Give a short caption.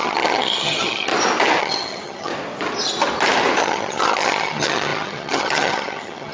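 A squash rally in an echoing court.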